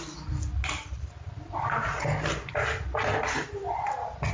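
Plastic spoon scraping and patting thick ground-peanut pecel paste flat in a plastic tub: a series of short, uneven scrapes and taps.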